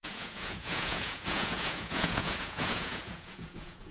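Loud crackling rustle of plastic packaging being torn and crumpled close to the microphone. It cuts in sharply just after the start and stops just after the end.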